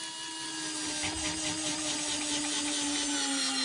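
Amazon Denali cordless powered screwdriver at its maximum torque setting, driving a wood screw through a thin board into a thicker one: a steady motor whine that slowly falls in pitch as the screw bites deeper.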